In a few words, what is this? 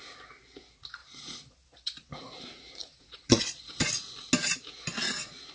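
spoon and bowl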